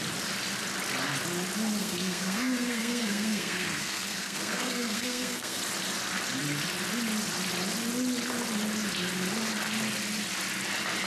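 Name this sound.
shower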